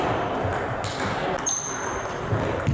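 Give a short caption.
Table tennis rallies in an echoing sports hall: the ball clicking sharply off bats and table in quick runs of knocks, with short high squeaks of shoes on the wooden floor and voices in the background.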